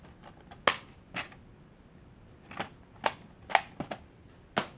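Plastic DVD cases clacking as they are handled and set against each other: about seven sharp clicks at uneven intervals.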